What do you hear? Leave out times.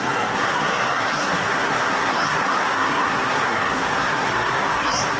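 Steady hum of distant city traffic, with a small bird giving three faint, short, high rising chirps.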